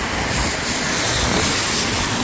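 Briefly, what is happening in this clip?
Traffic passing on a rain-wet road, a steady rushing noise, with wind rumbling on the microphone.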